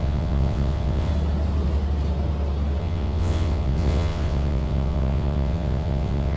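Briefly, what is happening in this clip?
A city bus under way, heard from inside the cabin: engine and road noise.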